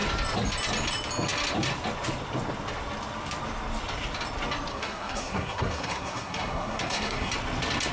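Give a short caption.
Riding aboard a DOTTO road train: the wagons rattle and knock continuously as they roll along.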